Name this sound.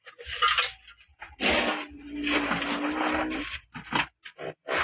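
child's voice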